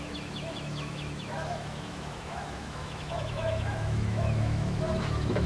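Birds singing: twice a quick trill of high, evenly spaced notes, with softer lower calls between, over a low steady hum. Near the end come a few sharp knocks.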